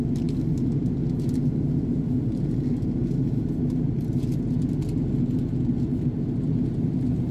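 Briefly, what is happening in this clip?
Steady low roar of a jet airliner in flight, heard from inside the passenger cabin: engine and airflow noise holding even throughout.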